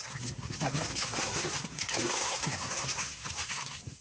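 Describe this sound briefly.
Water splashing and sloshing in a Triton bass boat's live well as a hand reaches in to catch a bass. The splashing is busy and irregular.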